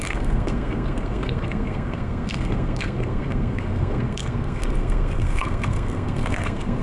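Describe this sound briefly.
A person biting and chewing a crispy-coated fried chicken drumstick, with irregular sharp crunches and mouth clicks throughout.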